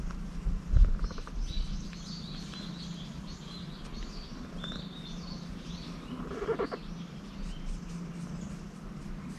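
Small birds chirping and twittering in short phrases, with a low thump about a second in.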